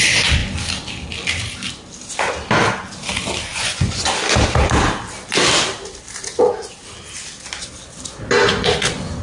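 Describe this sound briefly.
Small knife cutting and scraping the white ribs out of red bell pepper halves on a wooden cutting board.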